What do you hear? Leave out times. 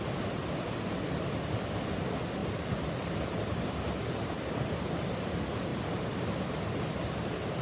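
Stream water rushing steadily over rocks and a small waterfall into a pool, a constant even rush with no let-up.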